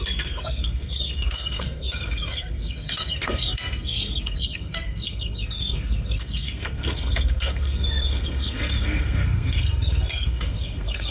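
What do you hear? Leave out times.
Spoons and utensils clinking against bowls and dishes.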